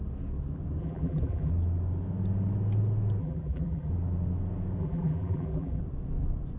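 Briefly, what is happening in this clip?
Ford Ranger pickup's engine heard from inside the cab as the truck drives over a sandy track.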